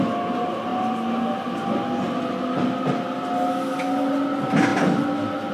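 Inside a JR Kyushu BEC819 series battery-electric train, the motor car running along: traction motor whine climbing slowly in pitch as the train gathers speed, over steady rumbling running noise. Two knocks from the running gear, one at the start and one about four and a half seconds in.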